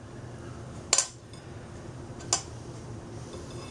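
A table knife clinking against a ceramic plate twice while a sandwich is being made: a sharp clink about a second in and a lighter one about two and a half seconds in.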